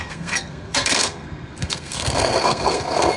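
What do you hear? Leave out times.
Stainless steel feeding tray and cup being handled and set down on stone paving.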